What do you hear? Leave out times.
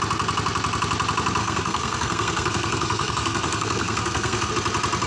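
VST 130 DI power tiller's single-cylinder diesel engine running steadily with a fast, even chugging as the tiller works through wet paddy mud.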